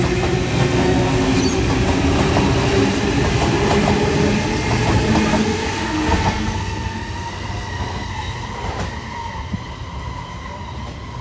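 Sydney Trains B-set (Waratah Series 2) electric multiple unit pulling away past at close range, its wheels clicking repeatedly over rail joints above a steady rumble. The sound fades gradually once the rear of the train has gone by, about halfway through.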